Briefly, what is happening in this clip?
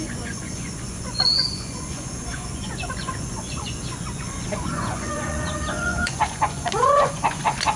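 Chickens clucking and calling on and off.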